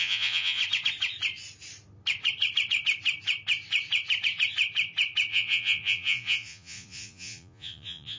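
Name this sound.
songbird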